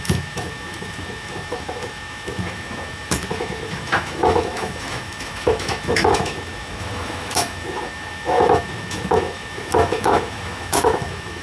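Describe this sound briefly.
K'nex plastic rods and connectors clicking and rattling as they are handled and snapped together.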